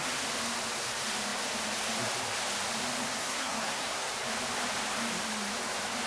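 Steady rush of running water, an even splashing noise like water pouring into a pond or tank, with a faint low hum under it.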